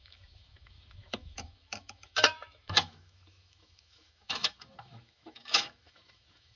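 Sharp metal knocks and clanks: a metal skimmer ladle knocking against an enamel soup pot, two loud knocks about two and a half and three seconds in, then more clanking near the end as the door of a small sheet-metal wood stove is swung open.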